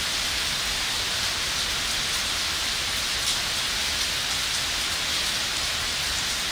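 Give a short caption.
Heavy rain pouring steadily onto leaves and foliage, an even hiss with a few faint taps.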